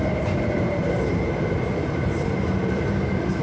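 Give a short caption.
West Rail Line electric train heard from inside the car as it slows along a station platform. The wheel-and-motor rumble fades steadily while a thin, steady whine runs over it.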